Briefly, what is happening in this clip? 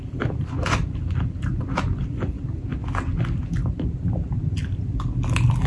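Close-up crunching and chewing of crisp salad, lettuce and cucumber, many bites one after another, with sharp wet crackles.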